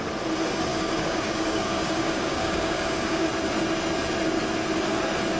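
TENZ TP-B-20L mixer running at a steady speed: an even motor hum with a constant whine, and a brief click at the start.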